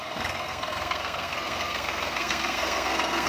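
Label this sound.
tractor engine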